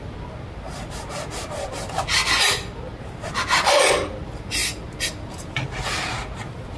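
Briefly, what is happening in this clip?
Kitchen knife sawing through bread crusts and scraping on a wooden cutting board, in short strokes separated by pauses.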